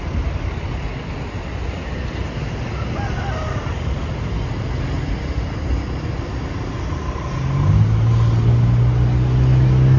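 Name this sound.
engine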